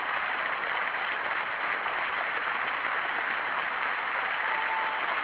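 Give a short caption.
Audience applauding steadily, a long ovation.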